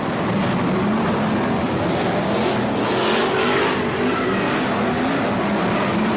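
A pack of BriSCA F1 stock cars racing past together, their V8 engines revving hard. The roar swells as cars pass about two and a half to three and a half seconds in.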